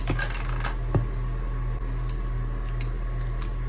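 Wooden spatula clicking and knocking against a glass bowl while tossing sliced pork in sauce: a quick cluster of clicks, then one louder knock about a second in.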